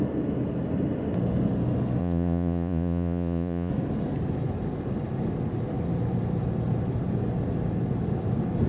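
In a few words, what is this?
vehicle engines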